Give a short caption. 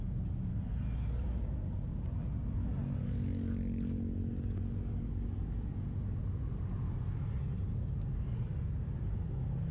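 Motorcycle engine and road noise while riding, a steady low rumble.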